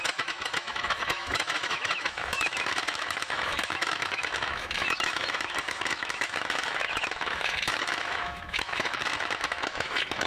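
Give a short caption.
Wrapped Cadbury Dairy Milk chocolate bars dropping onto a pile in a quick run of sharp clattering knocks.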